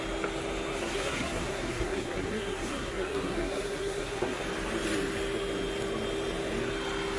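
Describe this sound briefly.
Muddy floodwater rushing past in a fast torrent, a steady rushing noise, with a steady two-note hum underneath and faint voices in the background.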